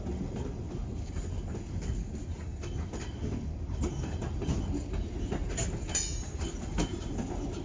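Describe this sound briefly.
Canadian National diesel freight train rolling past with a steady low rumble.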